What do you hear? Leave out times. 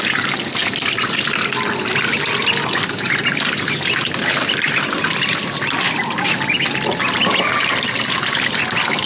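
A group of ducklings peeping continuously, with light splashing as they swim and dabble in shallow water.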